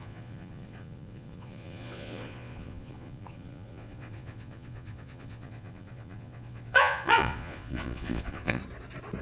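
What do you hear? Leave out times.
Husky puppies play-fighting: panting and scuffling.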